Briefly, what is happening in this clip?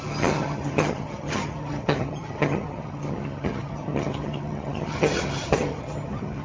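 Railroad car wheels clacking over rail joints.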